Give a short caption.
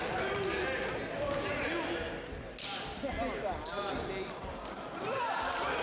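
Live basketball in a gymnasium: the ball bouncing on the hardwood floor and sneakers squeaking, over indistinct chatter from spectators, all echoing in the hall.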